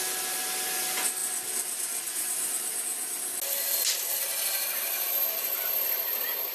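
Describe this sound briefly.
Band saw running and cutting through a bark-covered log, a steady sawing hiss throughout.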